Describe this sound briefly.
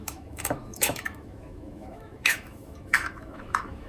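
An egg cracked on the rim of a glass bowl and its shell pulled apart.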